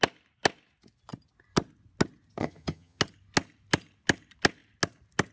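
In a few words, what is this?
hatchet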